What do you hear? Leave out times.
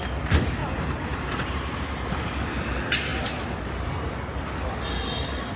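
City street ambience.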